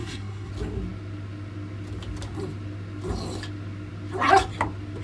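A small white dog romping and scrabbling on a fabric-covered sofa, with one short, louder noise about four and a half seconds in, over a steady low hum.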